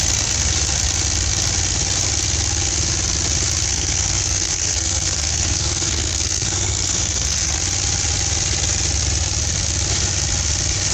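Air-cooled Wisconsin V-4 engine of a 1946 New Holland Model 76 hay baler running steadily as the baler picks up and bales straw, mixed with the towing tractor's engine.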